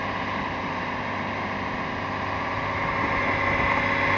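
Boat under way at sea: a steady rush of water and wind with a steady hum underneath, growing louder near the end.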